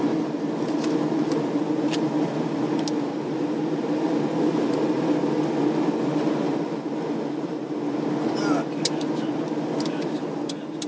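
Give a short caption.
Twin Pratt & Whitney PT6A turboprops and propellers of a Beechcraft King Air 300, heard inside the cockpit as a steady drone during the landing rollout and taxi.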